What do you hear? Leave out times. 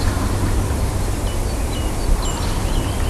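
Outdoor forest ambience: scattered faint, short, high bird chirps.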